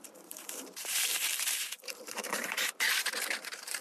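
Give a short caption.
Packaging being handled and unwrapped: irregular crinkling and rustling with scattered sharp taps and clicks.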